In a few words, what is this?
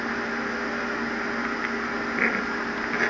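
background hum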